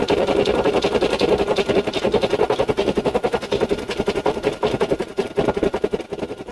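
Embroidery machine stitching at speed: a rapid, even run of needle strokes that slows and stops near the end.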